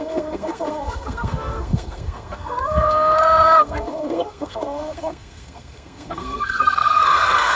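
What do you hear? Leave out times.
A free-range flock of hens and roosters clucking and calling continuously. Several louder, drawn-out calls stand out, among them roosters crowing.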